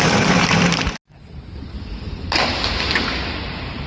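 Ballpark sound: a loud echoing voice cuts off abruptly about a second in, then quiet indoor stadium ambience with one sharp crack about halfway through and a few fainter clicks after it.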